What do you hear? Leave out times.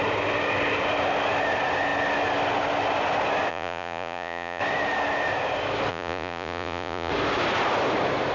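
A fishing boat's engine running with a steady hum under the rush and splash of rough seas breaking against and over the hull.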